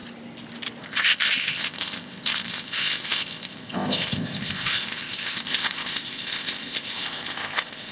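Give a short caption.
Eggshells crunching and crackling as bare hands crush and mash raw eggs in spilled yolk.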